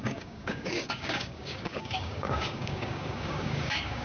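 Scattered clinks and sharp knocks of metal cooking utensils and pots, two of them standing out about two seconds in and near the end, over a steady background hiss.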